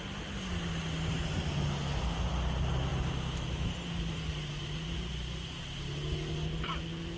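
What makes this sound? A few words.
thunder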